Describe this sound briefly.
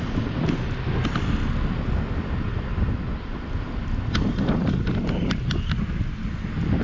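Wind buffeting the microphone of a GoPro Hero 7 Black on a moving bicycle: a steady, heavy low rumble, with a few sharp clicks and rattles scattered through it.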